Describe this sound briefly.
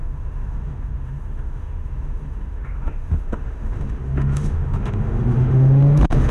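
Dashcam audio from inside a car driving on a wet road: steady engine and tyre rumble.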